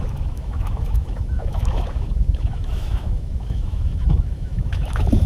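Steady low wind rumble buffeting the microphone, with scattered faint knocks and small water sounds at the side of a small fishing boat.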